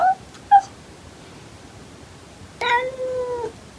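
Domestic cat yowling from inside a zipped soft pet carrier: two short meows, then one longer drawn-out call near the end. It is a cat protesting at being shut in the carrier.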